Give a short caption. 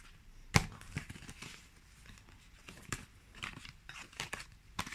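Tarot cards being gathered up and stacked by hand on a cloth-covered table: irregular light clicks, taps and slides of card against card.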